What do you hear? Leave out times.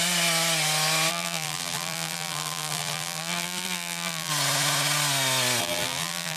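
Two-stroke chainsaw running at high revs while felling a beech, cutting into the trunk at its base.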